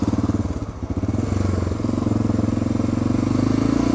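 Honda NX650 Dominator's single-cylinder 650 cc engine running steadily at low speed, its firing pulses evenly spaced.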